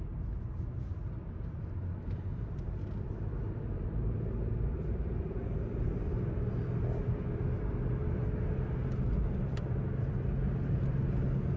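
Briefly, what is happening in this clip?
A car driving, with a steady low road and engine rumble that grows gradually louder.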